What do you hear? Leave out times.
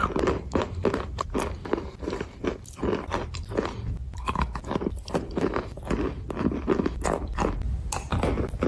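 Biting and chewing of sawn chalk bars coated in clay paste: a dense, irregular run of crisp crunches and snaps, with chewing between the bites.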